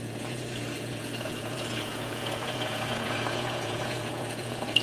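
Hot sauce pouring from a bottle into a small saucepan of melting butter, a faint steady liquid hiss and sizzle. A sharp click near the end.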